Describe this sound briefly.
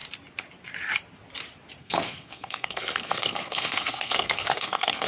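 Foil wrapping of a Kinder Surprise chocolate egg crinkling and tearing as fingers peel it off, in three long bouts, with scattered sharp clicks between them.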